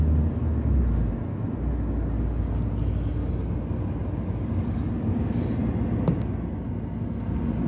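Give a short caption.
Steady road and engine noise heard from inside a moving car's cabin.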